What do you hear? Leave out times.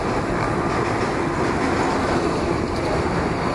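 Norfolk Southern freight train of autorack cars rolling past close by, with a steady clatter and rumble of wheels on rail.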